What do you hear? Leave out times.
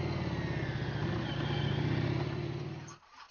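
Motorcycle V-twin engine running loud and steady while riding.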